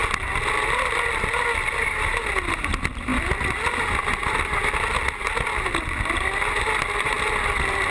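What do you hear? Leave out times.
Carcross buggy's engine running at high revs, heard onboard, its pitch dropping sharply and climbing back again several times, with steady wind and dirt noise on the microphone.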